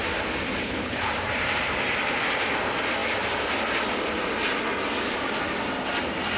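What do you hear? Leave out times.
Cathay Pacific Airbus A350's Rolls-Royce Trent XWB jet engines at takeoff power.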